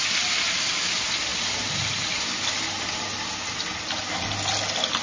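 Water poured in a steady stream from above into a nonstick frying pan of fried, spiced red lentils and vegetable stalks.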